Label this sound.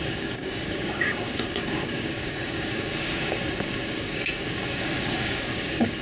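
bird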